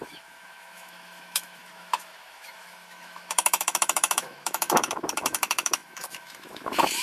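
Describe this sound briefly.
A socket ratchet wrench clicking rapidly in two bursts as it is worked on a nut.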